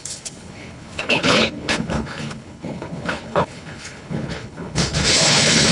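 Light clicks and taps of a metal mounting bracket being fitted to an electrical box, then a cordless drill-driver starts about four and a half seconds in and runs steadily, driving a screw that fastens the vanity-light bracket to the box.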